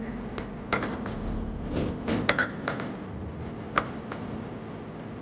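Steel ladle clinking and scraping against the side of a steel pot while stirring thin batter: a string of irregular light clicks, the sharpest about four seconds in.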